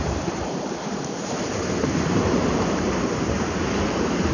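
Steady rushing of surf, with wind buffeting the microphone.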